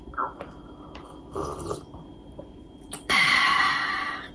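A woman sips coffee with a few faint sips. Then, about three seconds in, she lets out a loud, breathy exhale of satisfaction that fades over about a second.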